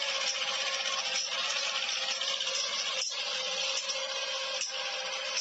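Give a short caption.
Mahindra Jivo 245 mini tractor's two-cylinder diesel engine running steadily under load while pulling a tine tiller, mixed with the tines scraping through dry soil and stubble. The sound drops out briefly a few times.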